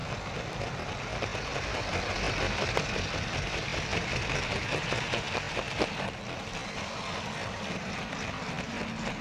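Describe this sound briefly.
Model railway train running on its track, heard from a miniature camera riding aboard: a steady rattle and rumble of wheels on rail, with many small clicks.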